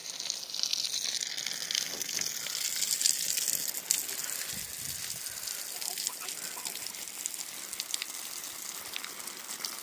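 Rain falling on wet soil and grass: a steady hiss with many small drop ticks.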